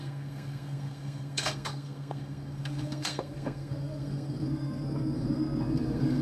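Electric tram humming steadily on board as it runs, heard from the cab, with a few sharp clicks and rattles about halfway through. The hum grows louder near the end.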